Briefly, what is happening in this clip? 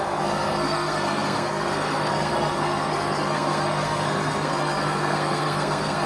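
LG Intellowasher 5 kg front-loading washing machine running a wash cycle: a steady motor hum as the drum turns the wet, soapy laundry.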